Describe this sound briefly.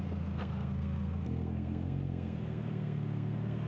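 Off-road vehicle engine running at a steady speed.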